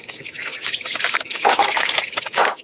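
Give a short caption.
A stiff bristle scrub brush scrubbing a plastic power-tool housing in soapy water: rapid, scratchy back-and-forth strokes with brief pauses between bursts.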